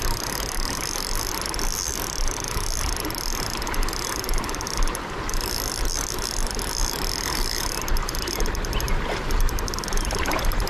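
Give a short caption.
Shallow creek water rippling over rocks.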